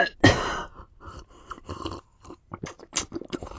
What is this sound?
weird blood drinking
A strange combination of slurps, sips, loud drinking, and burping that I used in an episode of a comedy podcast where a vampire drank a bunch of blood.
burp, burping, drink, drinking, sip, sipping, slurping, straw, vampire